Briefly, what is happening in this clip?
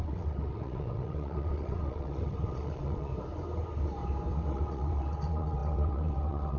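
Interior of a New Flyer city bus on the move: the steady, heavy rumble of the engine and tyres on the road.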